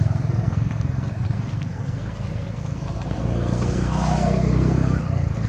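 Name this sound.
vehicle engine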